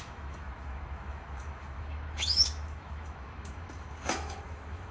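Metal headset and fork parts of a mountain bike clinking as they are worked on by hand, with a light click near the start and a sharp metal clink with a brief ring about four seconds in. A short high chirp comes about halfway, over a steady low rumble.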